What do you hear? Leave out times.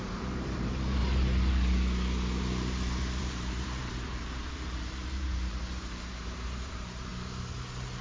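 Road traffic: a motor vehicle passes.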